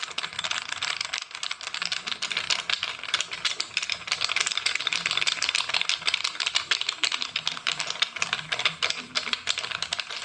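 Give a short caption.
Bamboo massage sticks clicking and tapping in a rapid, continuous patter as they work over the body.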